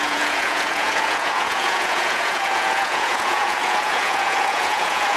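Crowd applause: a large group clapping steadily. Near the end it cuts off suddenly and a deep, low throbbing sound takes over.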